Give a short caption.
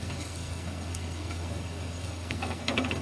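Steel spatula scraping and tapping on an iron tawa as a chilla fries, over steady faint sizzling.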